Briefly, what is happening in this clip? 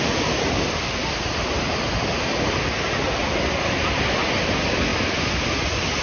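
Steady wash of sea surf breaking on a sandy beach, mixed with the murmur of beachgoers' voices.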